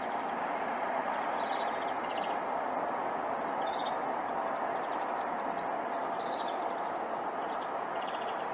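Small birds chirping in short repeated trills and quick falling whistles, over a steady rushing noise that fades slightly toward the end.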